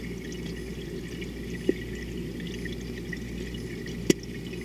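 Underwater ambience picked up by a submerged camera: a steady rushing hiss with fine crackling, broken by three sharp clicks, the loudest a little before the end.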